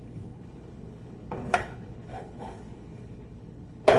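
Metal spatula knocking and scraping against a nonstick frying pan while a pancake is turned: a sharp click about two seconds in, then a louder scrape near the end as the spatula slides under the pancake.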